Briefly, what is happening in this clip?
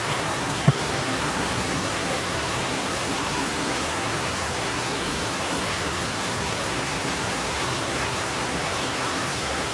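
A steady, even rushing noise.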